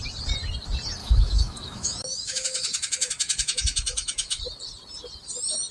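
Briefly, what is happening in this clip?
A chorus of small songbirds chirping and twittering.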